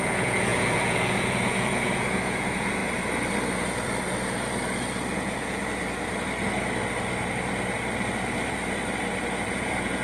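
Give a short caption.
Truck-mounted borewell drilling rig running steadily, its engine and machinery giving a constant drone with a high steady whine.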